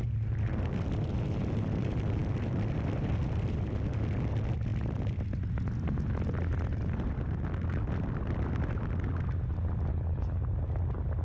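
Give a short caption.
Loud, steady low rumble of wind buffeting the microphone, with ragged noise riding over it.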